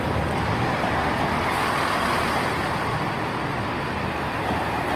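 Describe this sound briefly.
Two coupled Class 165 Turbo diesel multiple units drawing slowly past into the platform: a steady low diesel engine drone under wheel-and-rail running noise.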